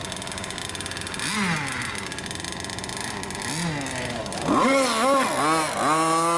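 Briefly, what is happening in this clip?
Motor of a Warpath radio-controlled racing boat (a 7316/2-450-LL-CT) running under repeated throttle bursts, its note sweeping up and down several times and held higher for a while as the boat speeds across the water.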